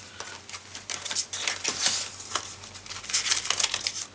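Rustling and crinkling of clear plastic binder pockets and paper being handled, with scattered light clicks and taps, in short irregular bursts.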